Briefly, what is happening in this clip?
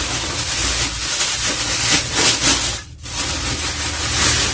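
Thin plastic bag rustling and crinkling as a head of cauliflower is worked out of it, with two short pauses.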